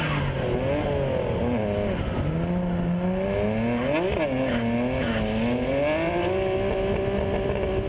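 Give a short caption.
Drift car's engine heard from inside the cabin, revving hard and swinging rapidly up and down through a drift.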